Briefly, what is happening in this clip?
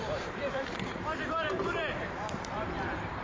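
Players' shouts and calls across an open football pitch, with a few sharp knocks of the ball being kicked.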